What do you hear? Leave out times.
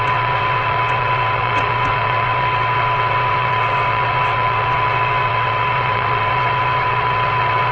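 Moonraker Minor II CB radio's speaker sounding a steady 1 kHz test tone buried in receiver hiss, with a low hum under it. A weak signal-generator test signal is being fed in near the receiver's sensitivity limit for a 20 dB SINAD measurement.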